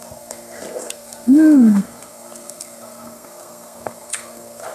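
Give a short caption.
A person eating with her fingers from a plate: quiet chewing and small scattered mouth and plate clicks over a faint steady hum.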